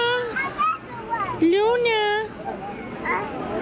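A toddler's high-pitched wordless babbling: a few drawn-out calls, each rising and then sliding down in pitch, with short gaps between them.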